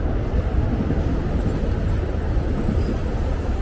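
Steady city street noise: a low rumble of traffic, with no single sound standing out.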